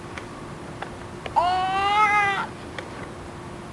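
A baby gives one high-pitched squeal, about a second long, starting a little over a second in.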